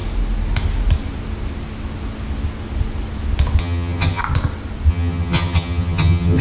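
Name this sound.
computer mouse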